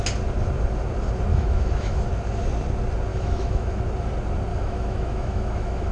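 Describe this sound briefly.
Steady low rumble and hum of a bus's diesel engine idling while the bus stands still, heard from inside the cabin.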